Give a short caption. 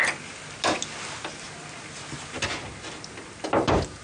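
Photographic print being rocked in a darkroom tray of developer: irregular small splashes and sloshes of liquid, with a few louder ones.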